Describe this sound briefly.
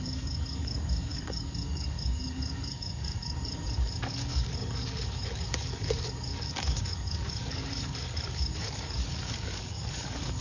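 Insects chirping in a fast, steady, high-pitched pulsing trill.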